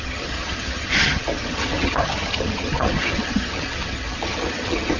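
A wooden spoon scooping cooked rice into a plastic-lined slow cooker crock: a short scrape about a second in, then a few light taps of the spoon.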